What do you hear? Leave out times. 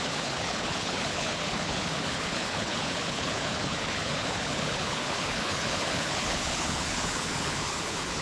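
Steady rushing of falling water from a waterfall.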